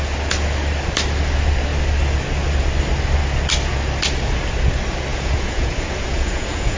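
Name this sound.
hatchet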